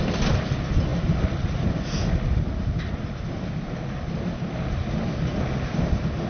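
John Deere 6300 diesel tractor and John Deere 328 small square baler running steadily while baling hay, under a heavy low rumble of wind on the microphone.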